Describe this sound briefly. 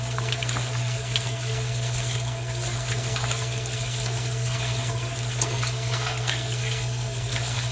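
Small electric motor running with a steady hum, turning a miniature belt-driven grinder that crushes strawberries. Scattered light clicks and a trickle of juice are heard over the hum.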